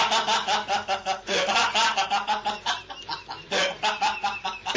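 Chickens clucking in rapid repeated short notes, with a louder cry that rises and falls in pitch near the end.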